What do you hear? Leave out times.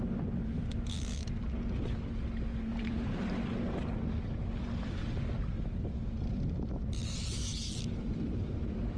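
Jetski engine running steadily.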